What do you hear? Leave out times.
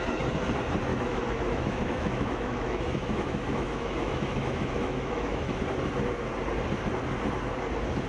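A Seibu Shinjuku Line commuter train passes close by.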